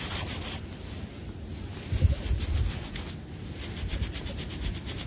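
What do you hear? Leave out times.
Scraping and rubbing through loose soil in a freshly dug hole to find a buried coin, with a rapid run of fine scratches and a few dull bumps.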